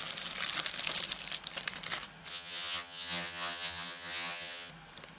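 Thin plastic packaging crinkling and rustling as a sheet of clear stamps is handled and pulled from its bag. The rustling dies down about four and a half seconds in.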